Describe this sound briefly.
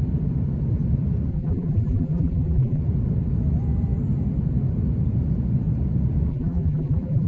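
Steady low rumble of engine and airflow noise inside an Airbus airliner's cabin in flight.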